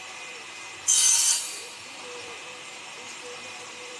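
Table saw running steadily, with one brief, loud, high-pitched cut about a second in as a thin strip of wood is fed through the blade.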